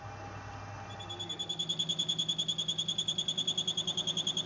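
Metal lathe cutting a steel workpiece: the tool bit squeals with chatter against the spinning face, a high-pitched whistle pulsing about ten times a second over the low hum of the lathe. The squeal drops out briefly and comes back about a second in as the tool bites again.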